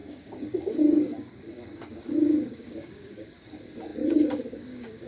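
Domestic pigeons cooing: three low coos about two seconds apart.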